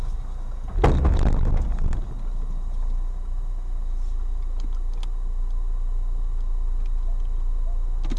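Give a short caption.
Car engine idling with a steady low rumble, picked up by the dashcam inside the parked car.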